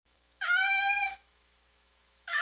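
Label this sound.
cat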